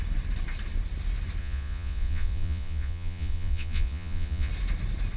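Car driving, heard from inside the cabin: a steady low rumble of road and engine noise, with a few faint clicks or rattles.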